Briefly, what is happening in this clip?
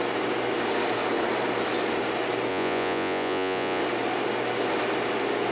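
Oscillating spindle sander running with its dust-collection hookup: a steady motor hum and rush of air while a cherry drawer pull is pressed against the spinning sanding drum to shape it.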